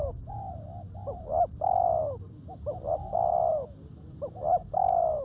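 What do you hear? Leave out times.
Spotted dove cooing.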